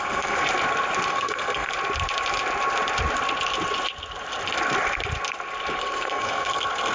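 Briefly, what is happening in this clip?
Underwater ambience picked up by a camera held underwater while snorkelling: a steady wash of water noise with frequent sharp crackling clicks, a steady thin tone and a few low thumps.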